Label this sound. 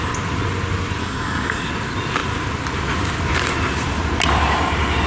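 outdoor ambience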